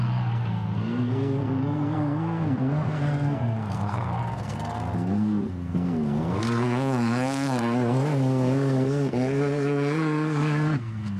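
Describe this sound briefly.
Engines of off-road race vehicles revving, their pitch rising and falling again and again as they accelerate and back off.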